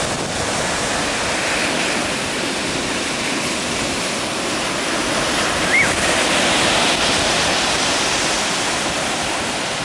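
Ocean surf breaking on a sandy beach: a steady wash of waves with wind noise on the microphone. A wave crashes louder about six and a half seconds in, just after a short high cry.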